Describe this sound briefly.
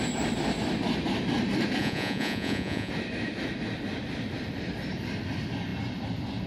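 Freight cars of a long mixed CSX train rolling past: a steady rumble of steel wheels on rail with clickety-clack over the rail joints.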